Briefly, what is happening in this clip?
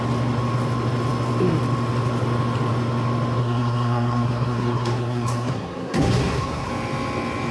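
Steady mechanical hum of a running machine, with a few short knocks and handling noises of food containers.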